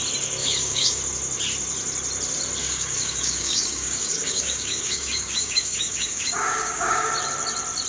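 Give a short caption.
Steady, high-pitched drone of insects such as crickets, with many short bird chirps throughout.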